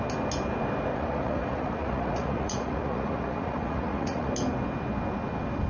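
Pairs of sharp clicks about every two seconds from the hand-held control switch of LED warning light bars being tested, over a faint steady high whine. A short low thump near the end.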